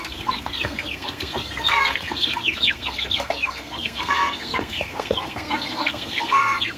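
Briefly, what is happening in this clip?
A flock of young Indonesian native village chickens (ayam kampung) calling without pause, many high chirps and clucks overlapping.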